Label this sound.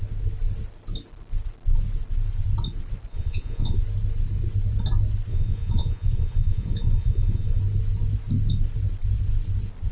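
clicks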